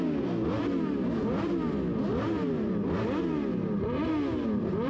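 Sport motorcycles revving with repeated throttle blips, the engine pitch rising sharply and falling back several times.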